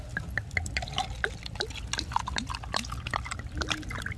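Soju being poured from a bottle into a small glass: a string of irregular gurgles and drips.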